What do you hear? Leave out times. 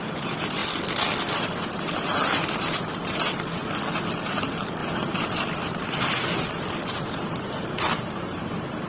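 Plastic packaging crinkling and rustling as it is handled, full of small sharp crackles with a few louder snaps.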